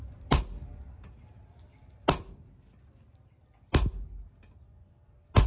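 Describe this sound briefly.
Sledgehammer blows on a handled set tool held against a red-hot steel bar on an anvil, forging a crowbar.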